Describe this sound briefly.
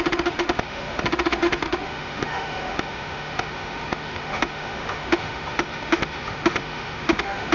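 Cat lapping water from a mug.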